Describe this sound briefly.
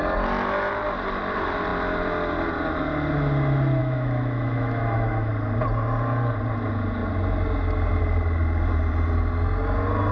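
Kawasaki Z800's inline-four engine heard from onboard on a track lap. The revs climb and drop again several times as the bike accelerates out of corners and slows into them, with wind noise over the bike.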